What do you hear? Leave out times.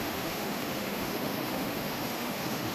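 Water rushing and splashing over rocks in a small waterfall and shallow rapids: a steady noise of white water.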